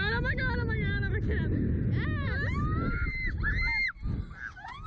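Two girls wailing and squealing on a fast-moving thrill ride: a long wavering wail that falls in pitch, then short high squeals about halfway through. Heavy wind rush on the microphone runs underneath.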